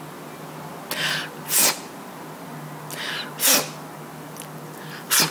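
Keeshond puppy sneezing three times, about two seconds apart, each a short breath in followed by a sharp sneeze.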